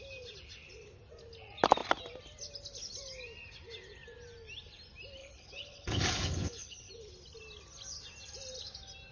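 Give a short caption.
Birds chirping and singing continuously in a background ambience.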